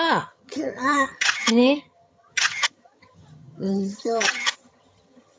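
Speech: voices reading aloud syllable by syllable in a Quran-reading lesson, the drawn-out syllables gliding up and down in pitch. A few sharp clicks fall between the syllables, from about one to four and a half seconds in.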